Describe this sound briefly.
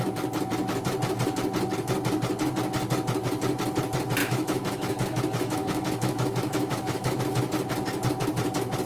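CNY portable computerised embroidery machine stitching a design in its hoop: a rapid, steady needle-and-motor rhythm over a mechanical hum.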